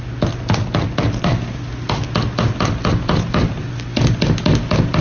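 Light, irregular tapping on the bottoms of upturned plastic cups on a canvas, about four or five taps a second, to help the paint inside flow down out of the cups.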